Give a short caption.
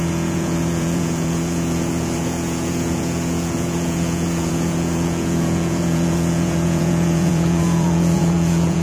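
Boat's engine running steadily at one unchanging pitch.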